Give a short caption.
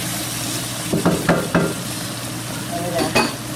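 Food frying in a pot with a steady sizzle as it is stirred.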